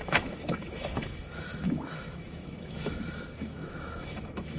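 A few sharp knocks and scrapes on a plastic pedal kayak's deck as a loose fish is fished out from under the seat, over a steady low rumble of wind and water on the microphone. The sharpest knock comes about a third of a second in.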